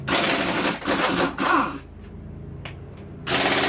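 Cordless impact wrench hammering in short bursts, three in the first two seconds and another starting near the end, backing out the subframe bolts of a Honda CRF450R dirt bike.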